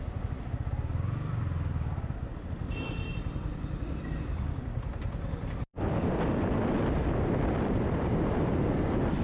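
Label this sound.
motorcycle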